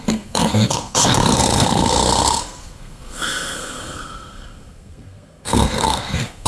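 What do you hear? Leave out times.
Shar Pei dog snoring in its sleep.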